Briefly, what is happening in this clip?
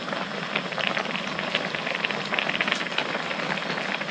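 A pot of broth boiling on the stove: a steady, dense crackling bubble.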